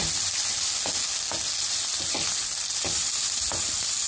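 Chicken pieces and freshly added cubed capsicum sizzling in oil in a pan, with a steady hiss. A wooden spatula stirs them, making repeated light scrapes against the pan.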